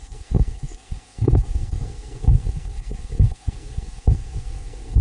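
A human heartbeat picked up through an analogue stethoscope's chest diaphragm by a lavalier microphone placed in the tubing: low thumps about once a second.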